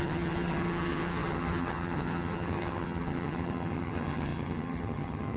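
Small go-kart engines idling steadily, easing slightly quieter toward the end.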